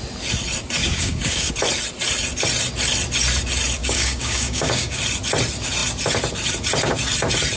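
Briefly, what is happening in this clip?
Hand-drill friction fire-making: a horseweed spindle spun back and forth between the palms, its tip grinding in the divot of a water oak fireboard to work up an ember.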